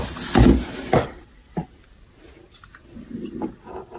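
Cardboard packaging and a small plastic device being handled: a few short rustles and clicks in the first second and a half, then faint scuffs.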